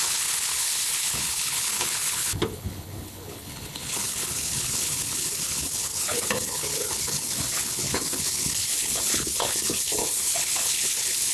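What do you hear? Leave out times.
Bean sprouts and vegetables sizzling in a hot wok over a gas flame as they are stir-fried, with a metal ladle scraping and clicking against the wok.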